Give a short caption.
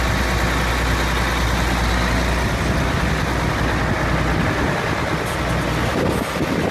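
Refuse truck's diesel engine idling steadily.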